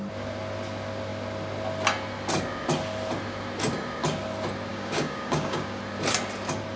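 Irregular metallic clicks and clinks, about a dozen over five seconds, from the Morsø picture-frame guillotine's mechanism, over a steady electric hum.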